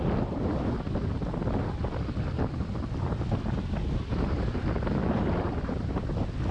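Wind buffeting the microphone over the rush of water along the hull of a sailing yacht under way. The wind rumble is the loudest part and stays steady.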